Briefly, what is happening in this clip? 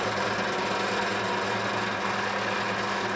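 Benchtop drill press running steadily while it bores 12 mm holes through a wooden board for threaded inserts.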